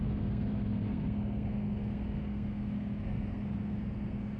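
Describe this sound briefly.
Steady downtown street noise with a constant low hum underneath, starting after a momentary silent gap.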